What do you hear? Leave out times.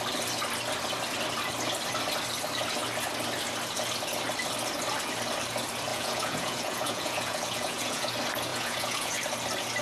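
Aquarium water trickling and bubbling steadily, with fine crackle.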